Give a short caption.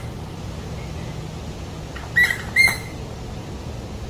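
A squeaky chicken-shaped dog toy squeezed by hand, giving short high squeaks.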